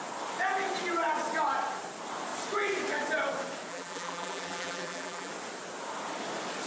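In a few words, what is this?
rowing machine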